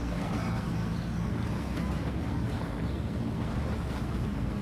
Aix-les-Bains, France - the lake
17 June, 19:15